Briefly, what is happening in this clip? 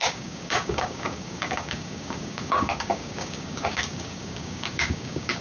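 Small plastic makeup cases clicking and tapping as they are handled: a dozen or so short, sharp clicks at irregular intervals, some in quick pairs.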